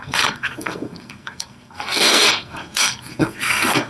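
Pages of a hardcover picture book being turned by hand: paper rustling, with a longer swish about halfway through as a page sweeps over and a few sharp taps as it lands.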